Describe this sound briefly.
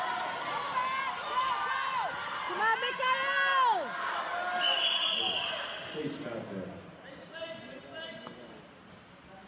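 Shouting voices over a full-contact karate bout, with thuds of kicks and punches landing.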